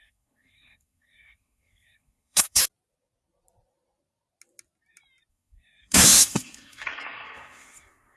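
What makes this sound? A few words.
gunshot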